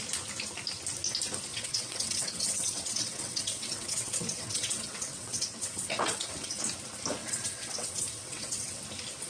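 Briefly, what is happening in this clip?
Egg-coated potato cutlets shallow-frying in hot oil in a nonstick pan: a steady sizzle full of fine crackling pops as they brown.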